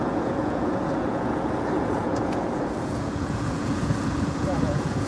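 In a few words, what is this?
motor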